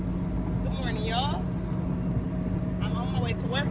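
Steady low drone of a car's engine and road noise heard from inside the cabin at freeway speed. A voice sounds briefly about a second in and again near the end.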